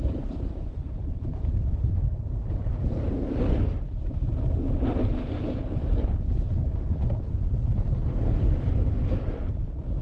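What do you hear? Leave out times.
Wind rushing over the camera microphone while skiing downhill.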